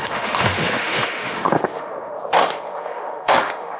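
A carbine shot right at the start, then, after the switch to a handgun, two pistol shots about a second apart, about two and a half seconds in and near the end.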